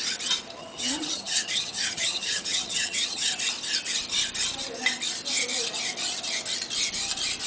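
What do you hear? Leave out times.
Kitchen knife blade being stroked rapidly back and forth on a wet whetstone, a steady rhythmic rasping scrape.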